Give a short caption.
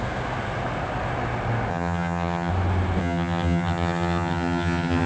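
Audi TT 1.8T turbocharged four-cylinder engine through a NAP stainless-steel cat-back exhaust, rolling off at low revs with gentle rises and falls.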